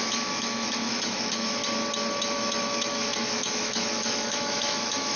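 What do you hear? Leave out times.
Drinking-straw production machine running.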